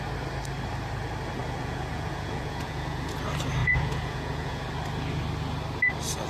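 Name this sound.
car engine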